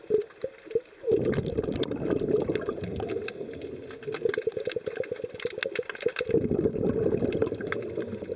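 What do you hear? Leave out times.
Underwater water noise picked up by the camera.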